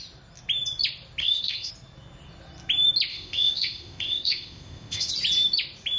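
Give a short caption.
Caged prenjak singing vigorously.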